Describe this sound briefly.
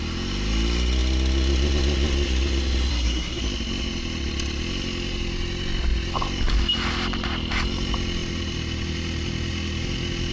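BMW S1000RR inline-four sport-bike engine under way, heard from the rider's own bike with wind rush.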